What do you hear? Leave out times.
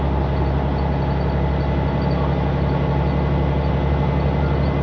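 Leyland National 2 bus's diesel engine heard from inside the saloon while the bus is under way.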